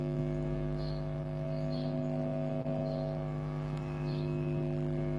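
Steady electrical mains hum on an open call line, with faint short high chirps about once a second.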